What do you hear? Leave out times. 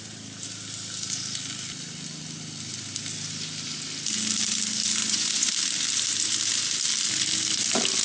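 Batter fritters frying in hot oil in a nonstick pan.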